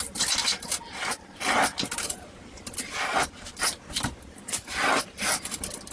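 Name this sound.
drywall scraping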